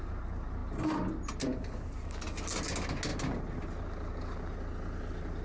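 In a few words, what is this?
truck engine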